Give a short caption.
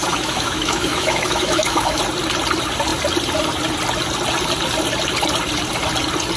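Steady trickling and splashing of water running into a goldfish pond, with a few soft low bumps now and then.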